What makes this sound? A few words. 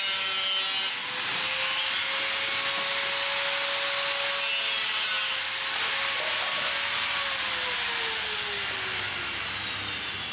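power tool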